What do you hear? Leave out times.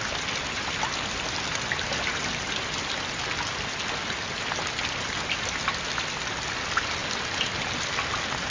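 Steady rain falling: an even hiss of rain with scattered individual drops ticking throughout.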